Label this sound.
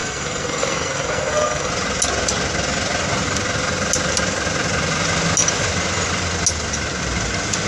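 spanner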